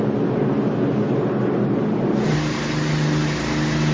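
Steady engine drone, low and humming. About two and a half seconds in it switches abruptly to a different, steadier engine hum with a clear low tone.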